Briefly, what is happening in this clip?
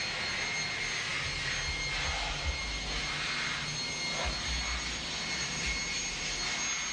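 Steady machine noise from the workshop: a rushing air sound with a high, steady whine over an uneven low rumble.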